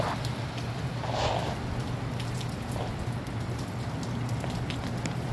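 Steady rain falling, with many individual drops ticking close by. Gusty wind rumbles low on the microphone at the start and again near the end.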